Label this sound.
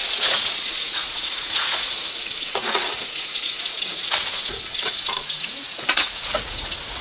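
frying food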